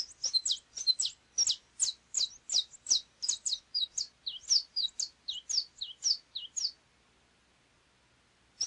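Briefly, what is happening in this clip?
Saffron finch (canário-da-terra) singing.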